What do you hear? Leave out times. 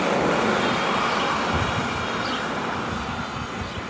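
Outdoor street ambience with a vehicle passing.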